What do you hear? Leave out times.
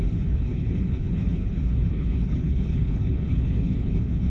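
Steady cabin noise of a jet airliner in flight from a window seat: an even engine and airflow rush, strongest in the low end, unchanging throughout.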